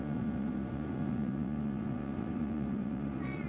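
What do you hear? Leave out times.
Airbus A320-200's jet engines heard inside the cabin during the climb after takeoff: a steady drone made of several constant tones.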